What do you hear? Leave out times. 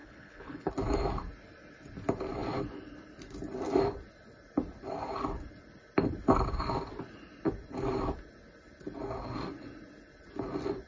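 Mortar and pestle grinding sage.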